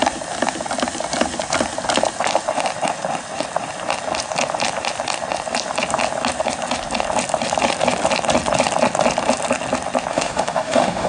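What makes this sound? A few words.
whisk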